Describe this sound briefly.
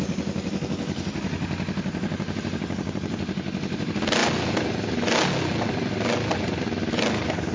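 Honda Rebel 500 and Kawasaki Vulcan 650 parallel-twin engines running together through custom handmade exhausts, revved by hand.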